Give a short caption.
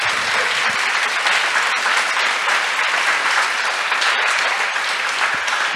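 Audience applauding in a hall, steady.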